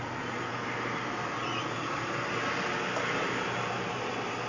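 Steady background noise: a constant low hum under an even hiss, with one faint click about three seconds in.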